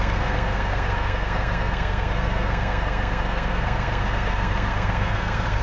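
Kioti compact tractor's diesel engine idling steadily.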